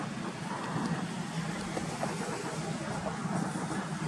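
Highway traffic: a heavy container truck's diesel engine and tyres running along the road, a steady low drone under a wide hiss of road noise.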